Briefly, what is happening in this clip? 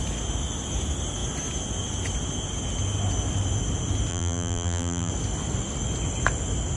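Steady, high-pitched drone of insects, several tones held at once, over a low background rumble.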